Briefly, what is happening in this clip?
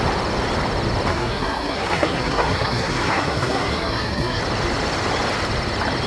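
Steady night ambience: an even wash of water-like noise, with a thin continuous high tone over it and a few faint ticks.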